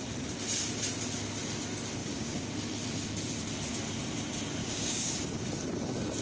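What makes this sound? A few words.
machinery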